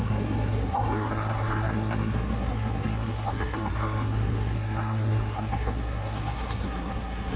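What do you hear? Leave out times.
Young hens clucking and calling.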